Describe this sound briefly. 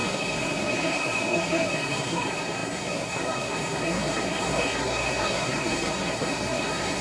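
Airbus A320neo's Pratt & Whitney PW1100G geared turbofan engines running steadily, a constant whine of several steady tones over a broad rush, with no rise or fall.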